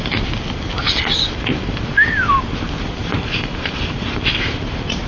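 Log campfire crackling, with a few sharp pops at uneven intervals. About two seconds in, a single short chirp falls in pitch.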